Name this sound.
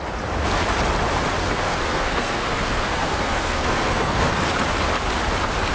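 river rapids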